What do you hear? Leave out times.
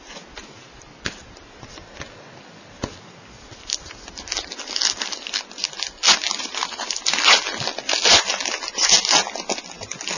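A foil trading-card pack being torn open and crinkled.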